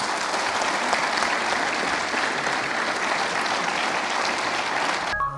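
Audience applauding, dense and steady, stopping about four and a half seconds in. A short held tone follows right after.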